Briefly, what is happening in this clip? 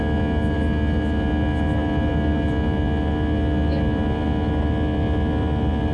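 Steady cabin noise of an Airbus A320 in the climb after takeoff, heard from inside the cabin: a constant engine drone made of several steady tones over a deep rumble.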